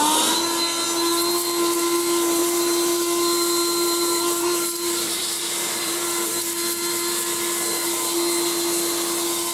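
FOURING NZ702 Super Cyclone 12V 150W car vacuum switched on with a click. Its motor spins up with a rising whine that levels off within about a second, then runs at a steady pitch.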